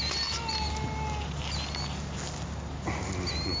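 Savannah cat giving short, high chirps, repeated several times.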